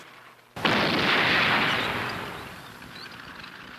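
A single heavy blast, like a cannon shot or shell explosion, starting suddenly about three-quarters of a second in and dying away slowly over the next two seconds or so.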